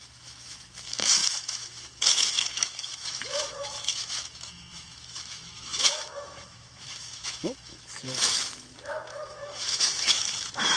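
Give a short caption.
Digging a target out of grassy soil strewn with dry oak leaves: repeated short crunching and scraping of dirt, grass roots and dry leaves, in irregular bursts.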